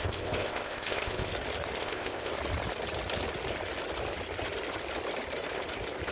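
Hail pelting down: a dense, steady rattle of many small hailstones striking the ground, a folding table and the van.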